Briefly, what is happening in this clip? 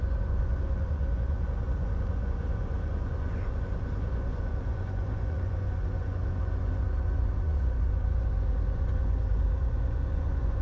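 Semi truck's diesel engine running steadily while driving, a continuous low drone that stays level throughout.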